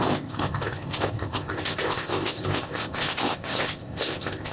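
Crinkling and rustling of a plastic soft-bait package being handled, an irregular run of small crackles.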